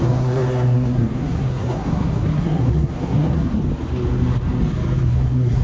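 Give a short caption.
Engine of a Scag stand-on mower running steadily while it cuts long, overgrown grass.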